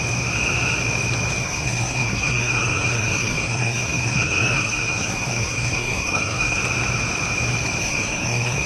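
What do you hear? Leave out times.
Crickets and other insects trilling steadily in two high unbroken tones.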